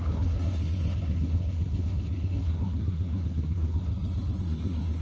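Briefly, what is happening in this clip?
2022 Harley-Davidson Low Rider S's Milwaukee-Eight 117 V-twin idling through an aftermarket TBR exhaust. It makes a loud, deep, even pulsing note that holds steady, with no revving.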